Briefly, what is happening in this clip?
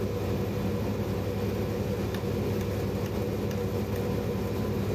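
Large band sawmill running steadily, a constant machine drone with several held tones and no change in speed or load.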